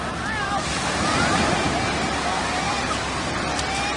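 Small waves washing up and sloshing over wet sand at the water's edge, a steady surf wash, with indistinct voices of a crowd in the background.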